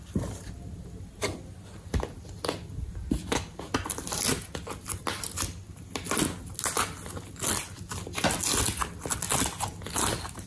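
Hands working slime and plastic piping bags: sticky clicks and crinkling crackles, sparse at first, then coming thick and louder from about three and a half seconds in.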